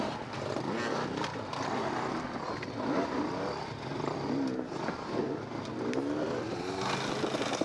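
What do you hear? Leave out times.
Enduro motorcycle engines revving up and down unevenly as the bikes pick their way over a heap of broken concrete blocks, with scattered clicks and knocks.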